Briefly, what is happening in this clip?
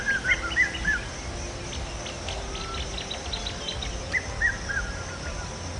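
Outdoor ambience of several birds chirping and calling in short rising and falling notes over a steady high-pitched drone.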